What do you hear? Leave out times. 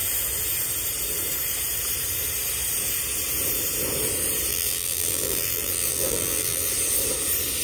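Steady hiss of a brazing torch flame burning.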